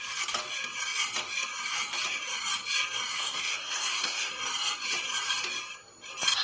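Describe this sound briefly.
Wire whisk stirring and scraping continuously around a stainless steel pot of cocoa and cornstarch pudding as it thickens on the heat.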